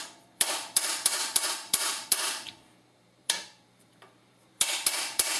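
A hammer tapping the steel shaft of a bearing-and-race driver, driving a new axle seal into the axle tube of a Ford 7.5-inch rear end. The taps come about three a second and pause for about two seconds midway, with one tap in the gap. The tapping note changes as the driver plate meets the axle tube, the sign that the seal is fully seated.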